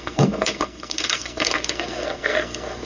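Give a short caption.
Handling noise on a workbench as a power cord and its wires are moved about.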